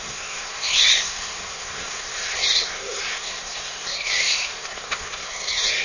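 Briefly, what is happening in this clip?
Duck pond ambience: white domestic ducks calling, amid frequent short chirps from small birds.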